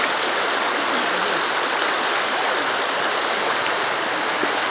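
Shallow river running over stones: a steady rush of water with no let-up.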